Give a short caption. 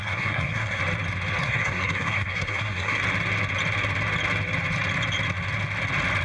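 Racing ride-on lawn mower engine running hard and steady, heard close up from a camera mounted on the mower.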